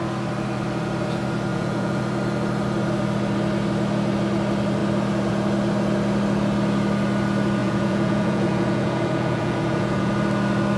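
Steady hum of laser-lab equipment running: a low droning tone with fainter higher tones over an even hiss.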